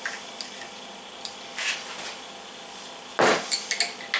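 Allen wrench clicking on the screws of a stepper motor as they are tightened down onto the Z-axis plate of a CNC router kit. A few light, scattered clicks, then one sharp knock about three and a half seconds in, followed by several lighter clicks.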